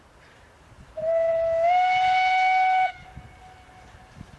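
Steam locomotive whistle giving one blast about two seconds long, its pitch stepping up slightly just after it opens, then cutting off sharply.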